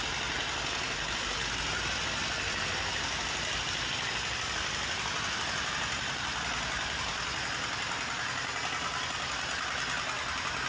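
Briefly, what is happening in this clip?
Antique tractor engines working under load against a pulling sled.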